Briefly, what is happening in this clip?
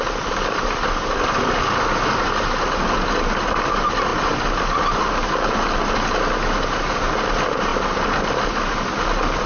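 An engine running steadily.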